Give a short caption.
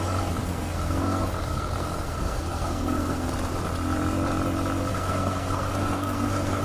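Kawasaki KLX150's air-cooled single-cylinder four-stroke engine running while the bike is ridden on a gravel road, its pitch rising and falling with the throttle.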